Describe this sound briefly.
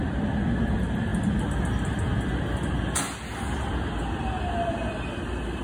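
JR West electric train running into the station platform.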